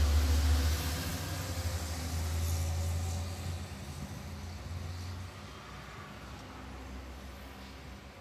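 A motor vehicle going past on the road, a low rumble that is loudest at first and fades away over about five seconds.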